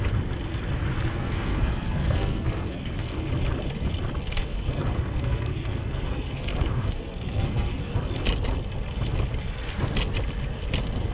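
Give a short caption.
Steady wind buffeting the microphone of a camera riding on a moving bicycle, with road rumble and occasional light clicks and rattles.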